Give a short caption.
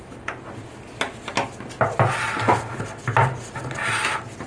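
Handling of a metal tin of metal polish: scattered metallic clicks and clinks.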